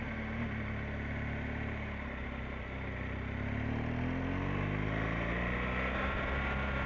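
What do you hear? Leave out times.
Motorcycle engine heard from the rider's seat while riding.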